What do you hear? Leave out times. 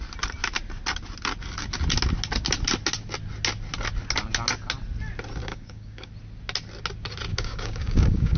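Scissors snipping through a thin plastic water bottle, with irregular clicks and crinkles of the plastic as it is cut and handled.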